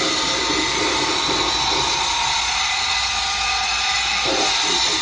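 Steady hiss of a television's sound picked up by a phone's microphone, with faint muffled background noise from the broadcast.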